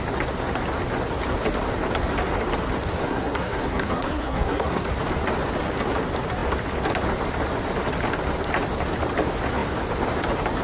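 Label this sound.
rain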